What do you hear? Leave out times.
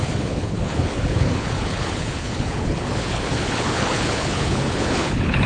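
Stormy sea.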